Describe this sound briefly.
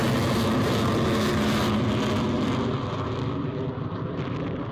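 Avro Vulcan bomber's four Rolls-Royce Olympus turbojets as it flies past low overhead.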